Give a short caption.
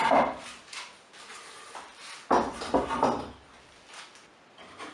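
Thick wooden boards set down and stacked on a wooden workbench.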